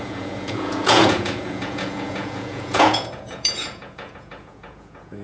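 ICARO combined rebar cutter-bender's electric motor and gearbox running as the bending table turns and bends a steel rebar to 90 degrees: a steady hum with a loud metal clank about half a second in and another about two and a half seconds in. The hum dies away after the second clank, and a brief metallic ring follows.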